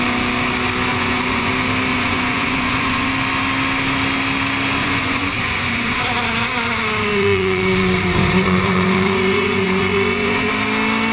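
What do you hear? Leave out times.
Norma M20 FC sports-prototype race car's engine at racing speed.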